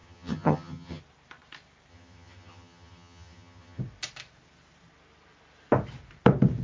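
Casino chips clacking and knocking as they are handled and set down on a craps table. A few separate clusters of short clacks, the loudest near the end.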